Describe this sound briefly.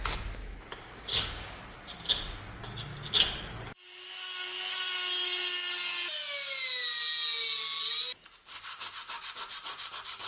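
A hand tool rubs and scrapes across a walnut knife-handle blank clamped in a vise, in separate strokes.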